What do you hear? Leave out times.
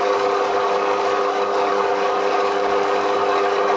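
A run of light clicks and knocks.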